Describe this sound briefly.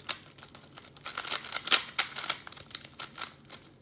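A plastic GAN 3x3 speedcube being turned fast during a timed solve: bursts of rapid clicking layer turns separated by short pauses.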